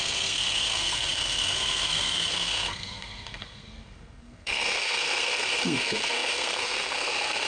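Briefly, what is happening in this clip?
Air Hogs Twin Thunder toy tandem-rotor RC helicopter, its small electric rotor motors running with a steady high whine.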